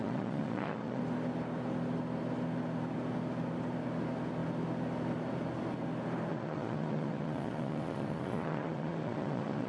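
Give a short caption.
Single-engine light aircraft's engine and propeller droning steadily, heard inside the cabin.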